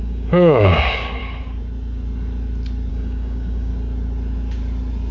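A man's short sigh, about half a second in, falling steeply in pitch over about half a second, over a steady low hum and a few faint ticks.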